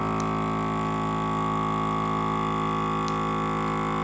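Small Ziploc countertop vacuum sealer's pump motor running with a steady hum while it draws the air out of a bag of whole fish, with two faint ticks.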